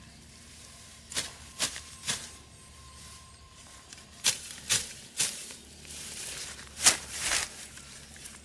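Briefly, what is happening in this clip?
A hand-held blade slashing through leafy weed stems: about ten short, sharp cutting strokes in irregular clusters.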